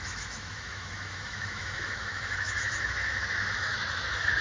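OO gauge model of a Princess Royal class locomotive hauling coaches along the garden railway track. Its wheels and motor make a steady rushing whir on the rails that grows louder as it approaches. A few short bird chirps come over it.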